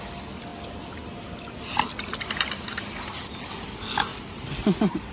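Lake water lapping and splashing against shoreline rocks in the wind, with a few small splashes. About four and a half seconds in come two short low calls, the loudest sound here.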